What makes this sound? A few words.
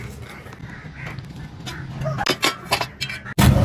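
angle grinder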